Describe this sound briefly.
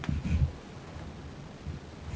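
Rapid, rhythmic scraping and rubbing of a round hair brush's bristles as a Java macaque works them against her mouth and hands.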